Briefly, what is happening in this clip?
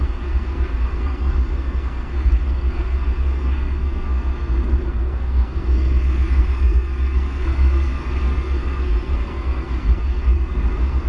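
Ford Focus ST driving at a steady cruising speed: a constant rumble of wind buffeting an outside microphone mounted low on the car, over tyre and engine noise.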